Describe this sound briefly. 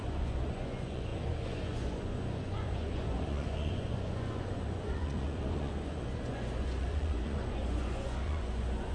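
Steady low rumble of a cable car gondola running through its station, heard from inside the cabin.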